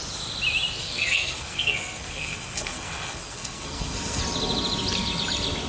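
Summer outdoor ambience: an insect keeps up a steady, high, pulsing buzz while songbirds call, with short chirps about half a second in and a quick trill around four and a half seconds in. A low rumbling noise grows louder about three and a half seconds in.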